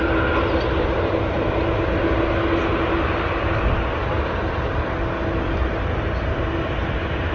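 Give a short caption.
Boeing 787-9 airliner's GEnx-1B jet engines running at low power during the rollout after landing, a steady whine with a strong single tone that fades gradually as the aircraft moves away.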